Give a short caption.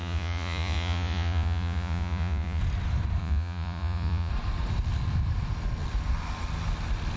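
Green Oliver tractor's engine running steadily under load as it pulls a plow through a field.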